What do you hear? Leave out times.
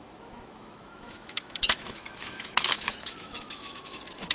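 Brass clock movement and loose metal clock parts clinking and rattling as they are handled, in three bursts of sharp clicks.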